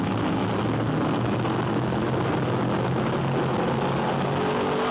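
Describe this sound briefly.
Dirt-track Sportsman modified race cars' crate V8 engines running hard at close range, their pitch rising and falling, over a constant rush of noise.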